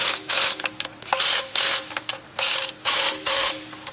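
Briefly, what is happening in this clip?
Hand ratchet turning oil pan bolts.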